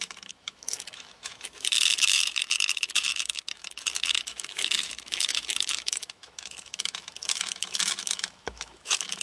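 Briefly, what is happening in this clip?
Dry chicken-liver dog kibble poured from a can, the pellets rattling and clattering into wooden bowls in several bursts.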